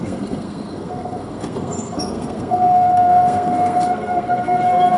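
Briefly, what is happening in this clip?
Tatra KT8D5 articulated tram standing at a stop, its electrical equipment giving a steady whine over street noise.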